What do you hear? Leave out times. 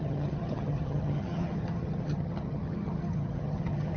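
Boat engine running steadily under way, a constant low hum, with water rushing along the hull and sharp knocks now and then.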